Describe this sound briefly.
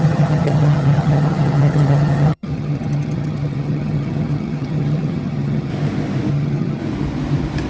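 Pancakes sizzling as they fry in oil in a cast-iron pan: a steady hiss over a low hum.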